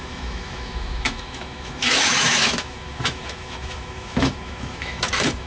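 Rotary cutter drawn once along an acrylic ruler through folded fabric, a single rasping cut of about half a second a little over one and a half seconds in. Light clicks and taps of the ruler and cutter on the cutting mat come before and after it.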